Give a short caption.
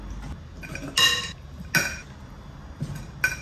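A metal spoon clinking against glass as chopped cabbage and vegetables are scooped from a glass mixing bowl into a glass jar.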